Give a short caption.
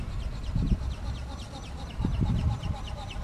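Model airplane's motor and propeller buzzing as it flies overhead, its pitch sliding up and down as it passes.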